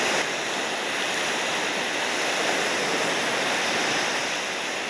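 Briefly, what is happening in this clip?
Steady rush of ocean surf and moving water, with no distinct events.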